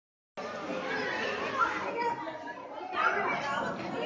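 Indistinct chatter of a group of people talking over one another, starting about half a second in.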